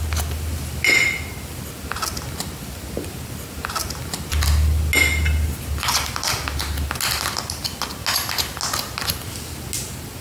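Metal spatula scraping and tapping in a small plastic pot of cream makeup, with a sharp ringing click about a second in and another about five seconds in, then a run of quick scraping clicks as the product is dug out and dropped into a glass tray.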